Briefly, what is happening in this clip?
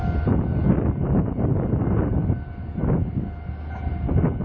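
Kintetsu 50000 series 'Shimakaze' electric express train approaching and passing, its wheels clattering over rail joints and points in repeated knocks.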